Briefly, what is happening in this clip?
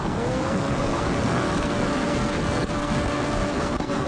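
Onboard sound of a TBS Caipirinha FPV flying wing.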